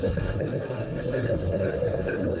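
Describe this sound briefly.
Underwater ambience.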